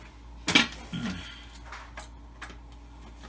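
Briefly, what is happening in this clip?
Crock pot being handled and switched on.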